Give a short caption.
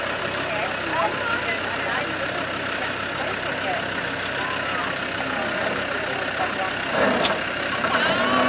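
Land Rover Discovery 2's Td5 five-cylinder turbodiesel idling steadily as the vehicle crawls slowly down a rocky descent.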